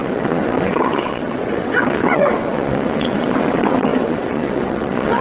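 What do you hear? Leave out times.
Tennis ball struck by rackets in rallies, a series of sharp pops.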